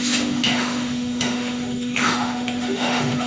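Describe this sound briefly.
Steel spoon stirring a thick potato curry in a wok over a gas flame.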